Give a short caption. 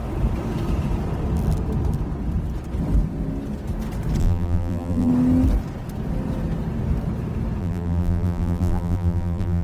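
A 2009 Porsche Cayman's flat-six engine heard from inside the cabin, revving up and easing off again and again as the car accelerates and slows, over a steady low road rumble.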